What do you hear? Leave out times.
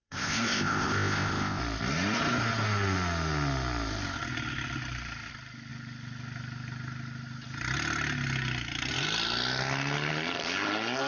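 Volkswagen Golf GTI Mk7's 2.0-litre turbocharged four-cylinder breathing through an Fi Exhaust catless downpipe and valved cat-back muffler, revving up hard several times with the pitch rising and dropping between runs.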